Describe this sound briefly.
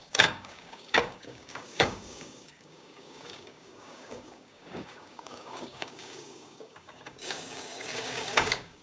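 Several sharp knocks and clicks of handling.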